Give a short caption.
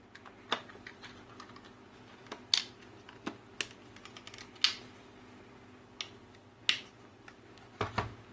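Hard plastic case of an Ltl Acorn 5210 trail camera being handled and fitted back together by hand: a string of irregular sharp clicks and taps.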